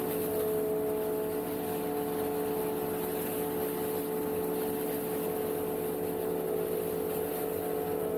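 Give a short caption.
Energreen ILF S1500 self-propelled boom mower working, with its engine and hydraulics running under load and the arm-mounted flail mulcher head shredding dry reeds and brush. A steady whining drone with a high hiss over it.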